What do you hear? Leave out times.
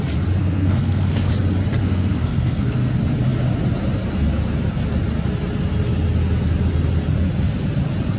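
Steady low rumbling background noise outdoors.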